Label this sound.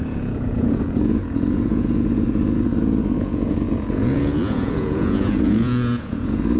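dirt bike engine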